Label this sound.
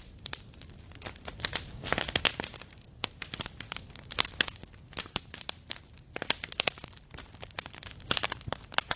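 wind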